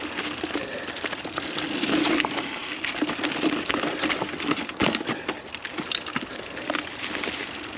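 Mountain bike riding along a dirt trail, heard from a chest-mounted camera: steady rushing tyre and air noise with frequent sharp clicks and rattles as the bike goes over the rough ground.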